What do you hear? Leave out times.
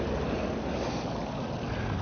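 Steady outdoor background rush, an even noise with no distinct events, with faint far-off sounds, perhaps voices, coming and going over it.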